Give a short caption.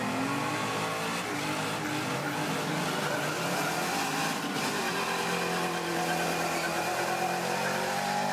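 Pickup truck doing a burnout.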